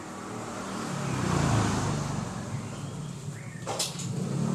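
A motor vehicle passing on the street, growing louder to a peak about one and a half seconds in and then fading away. A sharp click about three and a half seconds in.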